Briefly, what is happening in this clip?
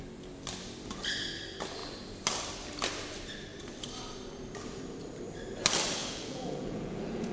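Badminton rackets striking a shuttlecock in a rally.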